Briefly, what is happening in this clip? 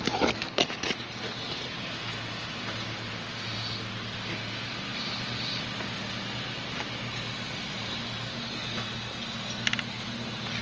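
Handling noise as a nylon lowering strap is pulled tight around a sport bike's front end.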